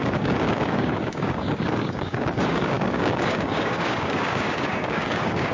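Wind rushing over the microphone of a phone riding on a moving motorcycle, loud and steady, with motorcycle engine noise underneath and a few sharp knocks.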